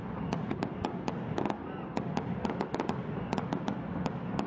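Aerial fireworks display: a rapid, irregular barrage of shell bursts and sharp cracks, several a second, over a continuous low rumble.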